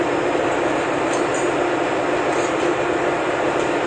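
Steady, loud drone of ship engine-room machinery, a dense mechanical noise with a constant hum, with a few faint metallic clicks about one to three seconds in.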